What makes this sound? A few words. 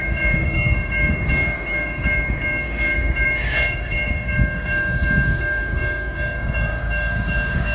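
train horn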